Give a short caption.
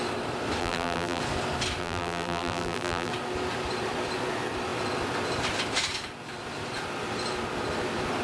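1993 Orion V transit bus's Detroit Diesel 6V92 two-stroke diesel engine running under way, heard from on board.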